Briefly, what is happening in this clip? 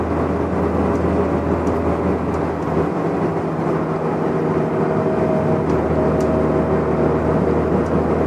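Volvo Olympian double-decker bus heard from inside its passenger saloon while cruising at speed.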